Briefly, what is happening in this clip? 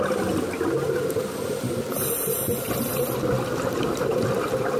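Scuba diver breathing through a regulator underwater: gurgling bursts of exhaled bubbles.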